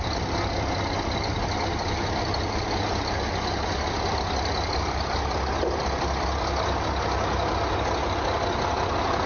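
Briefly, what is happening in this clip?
Volvo dump truck's diesel engine running steadily under load as it drives the hydraulic hoist that raises the tipper bed to dump its load of earth.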